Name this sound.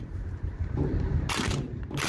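impact wrench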